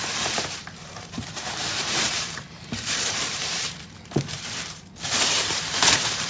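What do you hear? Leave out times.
Thin plastic carrier bag rustling and crinkling in irregular stretches as it is handled and laid over dough balls.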